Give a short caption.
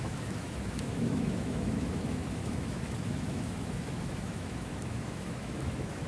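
Heavy rain falling steadily, with low rumbles of thunder rolling in and out.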